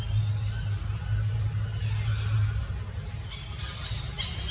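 Outdoor background sound: a steady low hum, with two short high chirps early on and a spell of dense high chittering near the end.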